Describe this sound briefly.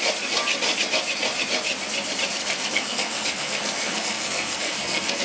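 Chinese wok being tossed rapidly over a gas burner: dry granules swishing and rattling in the pan while the wok scrapes back and forth on the burner ring.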